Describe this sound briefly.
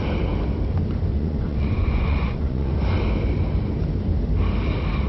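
A man breathing through his nose close to the microphone, soft even in-and-out hisses at a slow regular pace, over a low steady hum.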